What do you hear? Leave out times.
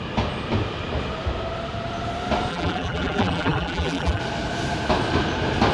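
E657 series electric express train accelerating out of the station past the platform.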